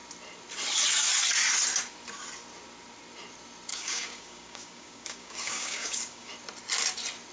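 Plastic toy train track pieces slid across a tabletop and set down: a long scraping slide about half a second in, softer rubs after it, and a couple of light plastic clicks near the end.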